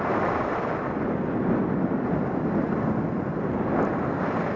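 Steady rushing wind on the microphone of a camera worn by a skier skiing downhill, mixed with the hiss of skis running on groomed corduroy snow.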